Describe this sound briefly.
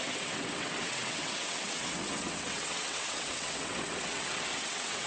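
Atlas RM 1050 mini concrete batching plant running: a steady engine hum under a loud, even rushing noise.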